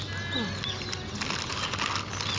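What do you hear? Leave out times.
A rabbit chewing a piece of raw green pepper, with a run of small, crisp, irregular crunches.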